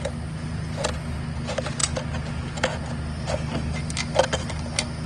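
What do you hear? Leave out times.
Scattered light metallic clicks as an engine oil drain plug is turned out by hand, about seven over the span, over a steady low hum.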